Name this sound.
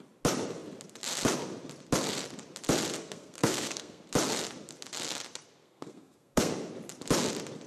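firework cake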